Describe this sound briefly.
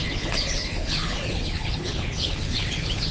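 Red junglefowl clucking.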